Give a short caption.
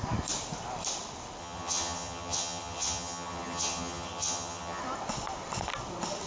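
Airsoft guns firing single shots.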